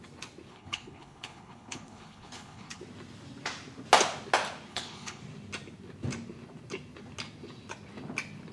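A man chewing food close to the microphone: wet mouth smacks and clicks, about two or three a second, with a louder one about four seconds in.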